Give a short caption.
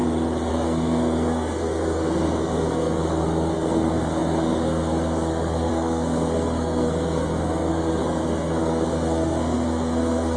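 Light airplane's engine and propeller droning steadily, heard from inside the cabin in cruising flight.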